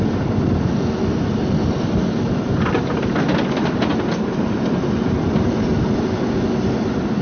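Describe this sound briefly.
JCB 3DX backhoe loader's diesel engine running steadily and loudly under hydraulic load as the backhoe digs and swings.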